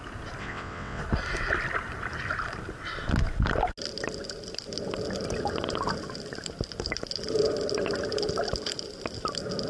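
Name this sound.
water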